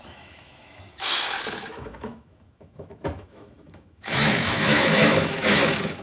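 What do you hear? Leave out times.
Cordless power driver running in two bursts as it drives screws through a mud flap into the wheel well.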